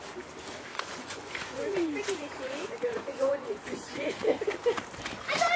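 Children's voices calling and chattering at a distance, high-pitched and wavering with no clear words, growing louder and closer near the end.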